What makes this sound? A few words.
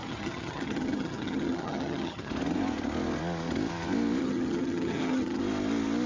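dirt bike engine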